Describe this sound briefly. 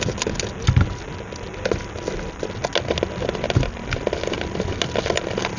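Plastic and metal parts of an inkjet printer mechanism being handled and pried apart by gloved hands: irregular small clicks, taps and knocks.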